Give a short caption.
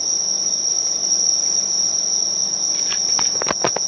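A steady, high-pitched chorus of insects.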